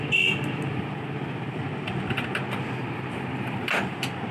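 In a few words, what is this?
guitar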